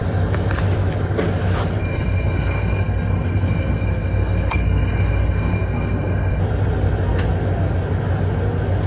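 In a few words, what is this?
touchscreen taps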